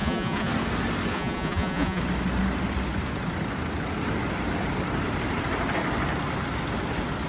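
Engine of a truck-mounted aerial boom lift running steadily while the boom is raised, a low hum that eases a little after about three seconds.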